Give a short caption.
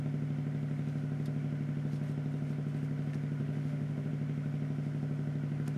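An engine running steadily, an even hum that does not change in pitch or level.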